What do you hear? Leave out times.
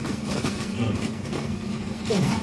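A steady low mechanical hum runs underneath, with faint rustles and knocks of hands working a shrub's root ball and potting soil.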